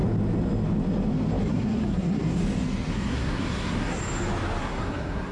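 Tosaden streetcar running: a steady low hum and rumble, with a brief high-pitched tone about four seconds in.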